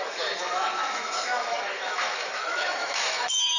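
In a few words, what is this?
start signal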